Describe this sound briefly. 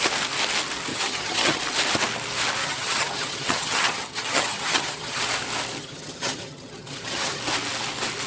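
Large plastic bags of rice-cake sticks crinkling and rustling as gloved hands pull and handle them, with sharp knocks and clicks against the cardboard box and steel worktable.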